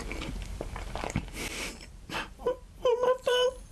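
A man's voice making several short, held hummed notes in the second half. Before that there is a soft noisy stretch with a few clicks.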